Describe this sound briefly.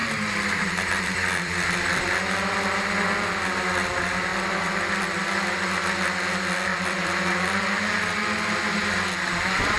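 Octocopter's eight motors and propellers buzzing steadily in low flight, heard close up from the camera on the frame.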